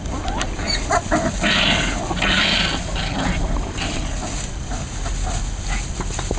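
Husky puppies making short squeaky whimpers and grunts as they scuffle and wrestle in loose straw, with two rustling bursts of straw about one and a half and two and a half seconds in.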